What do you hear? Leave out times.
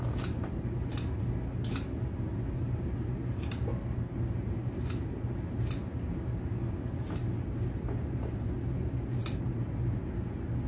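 Utility scissors snipping through kale and cabbage leaves.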